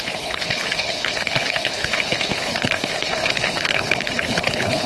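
Heavy rain falling steadily, with a dense patter of sharp drop ticks striking close by.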